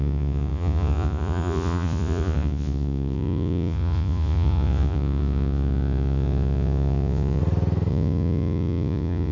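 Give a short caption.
Kawasaki motorcycle engine running under a helmet camera at low speed, its pitch rising and falling several times as the rider works the throttle and gears.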